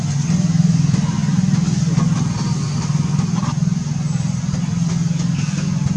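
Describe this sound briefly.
A motor vehicle engine running steadily with a low hum, under a faint steady high-pitched hiss.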